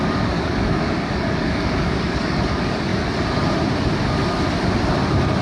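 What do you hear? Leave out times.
Ocean surf breaking and washing in steadily, with wind buffeting the microphone.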